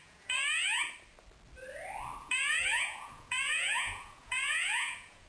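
Fire alarm system sounding its evacuation tone: rising whoop sweeps about one half a second in groups of three with a pause between groups, plus a fainter slower sweep in the pause. The system is running on standby battery power with the mains off.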